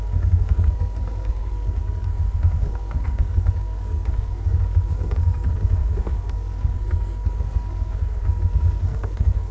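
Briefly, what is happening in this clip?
Typing on a computer keyboard: irregular key clicks at an uneven pace. Under them runs a steady low hum, with a faint constant high whine.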